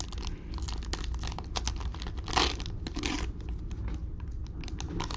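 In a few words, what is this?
plastic wrapper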